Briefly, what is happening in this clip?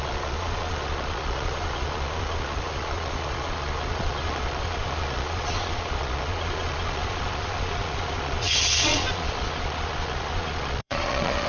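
Heavy diesel engines of a Kenworth log truck and a log loader running steadily, with short hisses of released air from the truck's air system.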